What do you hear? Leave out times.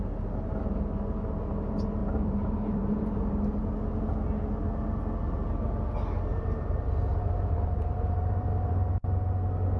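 Steady low drone of a sleeper bus's engine and road noise heard inside the passenger cabin, with engine tones drifting slightly in pitch.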